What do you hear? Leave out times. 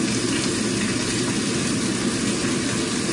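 Food sizzling steadily in a frying pan on the stove, over a steady low hum.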